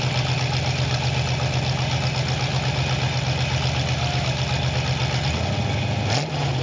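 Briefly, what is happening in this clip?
Demolition derby car's engine running loud through open exhaust stacks on the hood.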